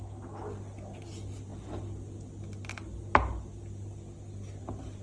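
Wooden spoon stirring a thick, simmering jam mixture in a pot: soft wet squishing and small clicks, with one sharp knock of the spoon against the pot a little past halfway, over a steady low hum.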